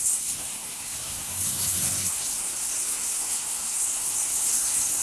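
Breadcrumb-coated chicken donuts frying in a pan of hot oil as they are lowered in one by one: a steady sizzling hiss with faint pops.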